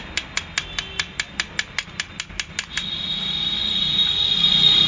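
Quick, light metal-on-metal taps, about five a second, as the rocker arm pin is worked into the cylinder head of a Bajaj Discover 125 with a steel rod. About three seconds in the tapping stops and a steady hiss takes over, growing louder.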